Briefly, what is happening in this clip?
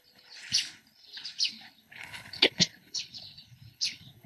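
Small birds chirping.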